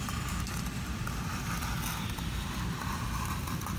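Utility knife slicing through a foil-faced butyl sound-deadening mat, a faint scratchy cutting sound with a few light clicks, over a steady low background rumble.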